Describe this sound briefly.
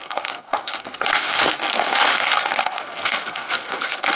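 Minions Mineez six-pack being torn open by hand: the packaging crinkles, crackles and tears, with a few sharp clicks.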